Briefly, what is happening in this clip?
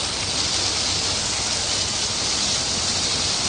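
Steady rush of water pouring through a canal lock.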